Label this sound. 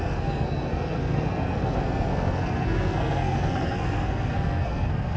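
traffic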